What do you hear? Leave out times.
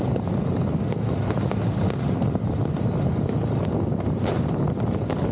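Motorcycle riding along a road: the engine runs steadily under a constant rush of wind on the microphone.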